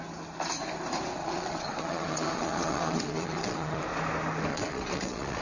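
Diesel passenger train passing close alongside the track: a steady low engine hum with wheels clacking over the rail joints every second or so.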